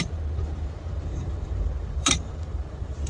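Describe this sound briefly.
Sharp metallic clicks as a small metal piece snaps onto the back magnet of a woofer speaker driver: a faint one.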